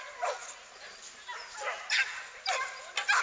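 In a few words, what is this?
dog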